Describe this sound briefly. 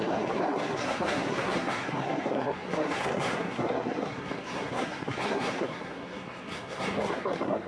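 Intermodal freight train of semi-trailers on pocket wagons rolling past, its wheels knocking irregularly over rail joints.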